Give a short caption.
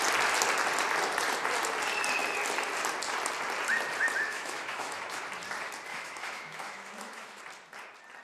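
Audience applauding, the clapping gradually fading out.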